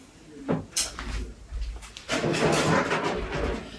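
A thin clear plastic seed-tray dome lid being picked up and handled: a sharp click about a second in, then a couple of seconds of crinkling and scraping plastic.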